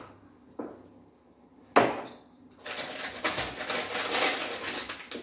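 Toiletry items being unpacked onto a wooden table: a sharp knock about two seconds in as one is set down, then a couple of seconds of crinkling plastic packaging being handled.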